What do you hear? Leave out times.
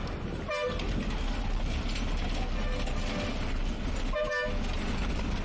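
Bus engine and road noise heard from inside the bus's cabin as it moves off.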